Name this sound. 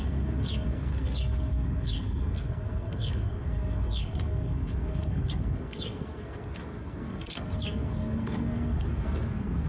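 chewing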